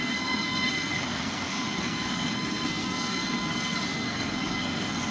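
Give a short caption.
Helicopter running on the ground: a steady high turbine whine over a loud rushing rotor and engine noise.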